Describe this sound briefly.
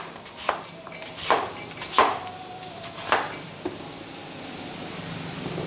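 Kitchen knife chopping through peeled potatoes and knocking on a cutting board.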